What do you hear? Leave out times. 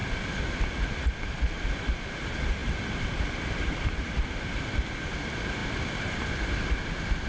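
Wind buffeting the microphone with an uneven low rumble, over small waves washing up on a sandy shore.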